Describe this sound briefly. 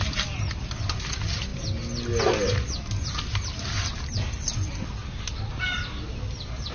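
Hands kneading and rubbing pieces of rohu fish with salt and turmeric in a steel bowl.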